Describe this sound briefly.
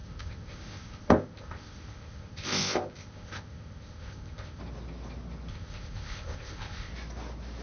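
Slicker brush raking through a dog's long coat.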